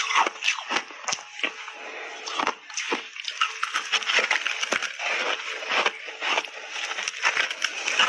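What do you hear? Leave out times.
Close-miked chewing of refrozen ice chunks coated in matcha and milk powder: a dense, irregular run of sharp crunches and cracks as the ice breaks between the teeth.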